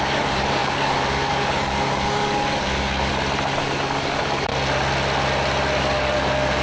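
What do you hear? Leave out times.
Diesel engine of heavy earthmoving machinery running steadily at an even pitch.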